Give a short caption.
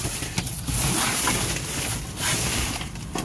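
Plastic bags and cardboard rustling and crinkling irregularly as trash is shifted about by hand inside a dumpster.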